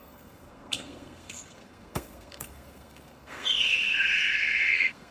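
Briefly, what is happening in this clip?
A few sharp knocks.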